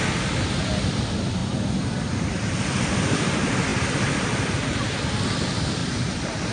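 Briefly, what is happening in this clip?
Small waves breaking and washing up a sandy beach in a steady rush of surf.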